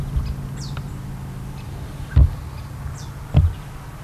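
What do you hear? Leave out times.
Outdoor garden ambience: scattered faint bird chirps over a low steady hum that slowly fades.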